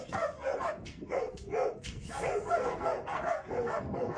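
A dog barking over and over, two or three barks a second.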